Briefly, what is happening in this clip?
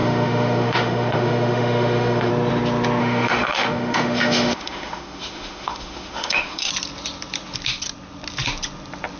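A pot of seaweed soup boiling hard.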